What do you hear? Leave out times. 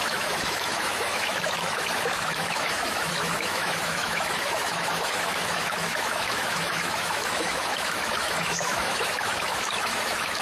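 Running water: a stream trickling and splashing steadily, with many small droplet ticks.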